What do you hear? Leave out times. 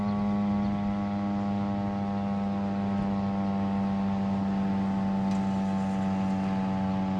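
Federal Signal STH-10 outdoor warning siren coasting down after its test signal: a low, many-toned hum whose pitch sinks very slowly as the rotor winds down.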